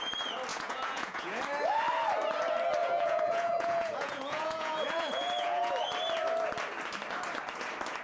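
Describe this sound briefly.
Club audience applauding.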